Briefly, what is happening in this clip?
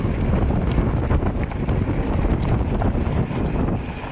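Steady rushing wind buffeting the microphone, heaviest in the low end.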